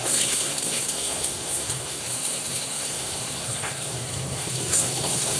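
Sliced onions sizzling in hot oil in a kadai, a steady frying hiss that starts as they drop in. There is one brief knock about five seconds in.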